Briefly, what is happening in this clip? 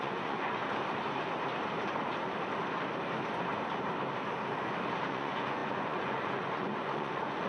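A dense, steady rattle of rounded river cobblestones tumbling and clattering against one another as the cargo flows out of a barge's hold.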